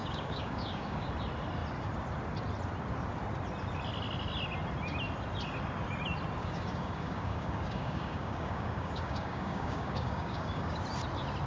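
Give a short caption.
Birds chirping and singing in short repeated calls over a steady low rush of outdoor background noise.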